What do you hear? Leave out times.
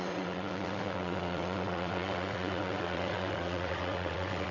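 JR DD51 diesel-hydraulic locomotive passing with a container freight train, its engines running with a steady drone.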